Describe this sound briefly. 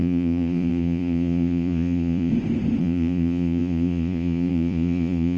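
Steady roar of a jet airliner's engines and rushing air heard inside the passenger cabin during the climb after takeoff, a deep even rumble with a faint high whine on top.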